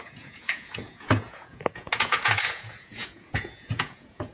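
Handling noise from a scoped AK-pattern rifle being taken up and settled on its bench rest: scattered clicks and knocks, with a quick rattle of clicks about two seconds in.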